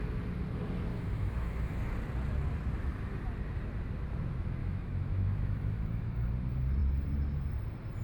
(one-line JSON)
{"title": "中山區聚盛里, Taipei City - Walking through the road", "date": "2014-04-03 11:25:00", "description": "Walking through the streets, Traffic Sound, Walking towards the north direction", "latitude": "25.06", "longitude": "121.53", "altitude": "23", "timezone": "Asia/Taipei"}